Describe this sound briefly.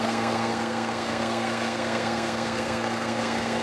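Ford F-250 turbo diesel pickup, exhausting through bed-mounted stacks, held at steady high revs in a long stationary burnout with its rear tyres spinning and smoking on the pavement.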